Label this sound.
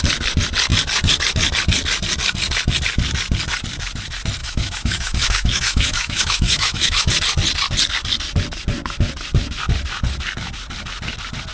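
sandpaper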